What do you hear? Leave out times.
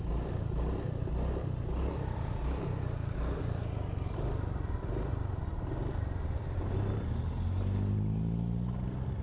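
Automatic scooter's small engine running weakly after being flooded, with water suspected in the engine block.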